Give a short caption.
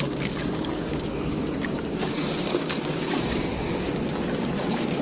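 Wind noise on the microphone and water lapping against jetty rocks, with a few faint clicks from handling the fish and lure.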